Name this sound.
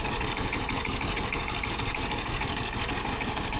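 power tiller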